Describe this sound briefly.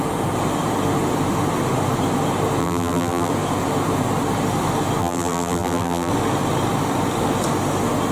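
Electric fan running steadily.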